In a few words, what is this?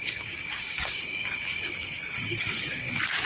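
insects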